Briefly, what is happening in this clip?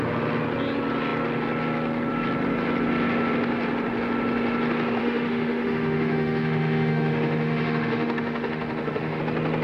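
Bell 47 helicopter flying in and landing, its engine and rotor giving a steady drone.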